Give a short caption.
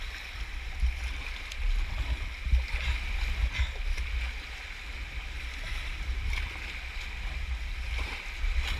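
Fast tidal white water rushing and churning around a sea kayak's hull as it is paddled through a narrow bridge arch, with a steady low rumble and a few sharper splashes from paddle strokes.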